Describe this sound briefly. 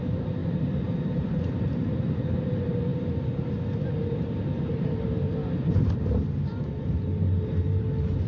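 Jet airliner cabin noise on final approach: a steady rumble of engines and airflow with a steady whine that wavers slightly in pitch.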